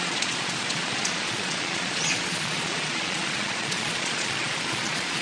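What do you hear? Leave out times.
Steady summer monsoon rain falling on stone paving and leafy trees, an even hiss with a few sharper single drops ticking now and then.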